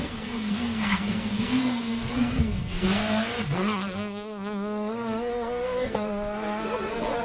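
Rally car engine held at high revs as the car drives through the stage. Its pitch dips briefly twice, about two and a half and three and a half seconds in, then holds steady.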